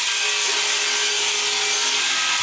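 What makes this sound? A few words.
machine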